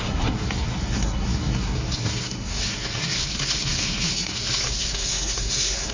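Chloride powder being poured into a plastic bottle: a faint pattering hiss of grains falling against the plastic, with scattered small ticks, growing denser midway.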